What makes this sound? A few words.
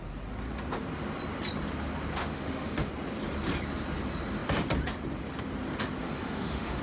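garbage truck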